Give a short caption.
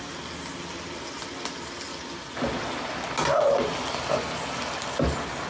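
Sliced bell peppers and onions sizzling in a frying pan as they are stirred, with a utensil now and then knocking and scraping against the pan.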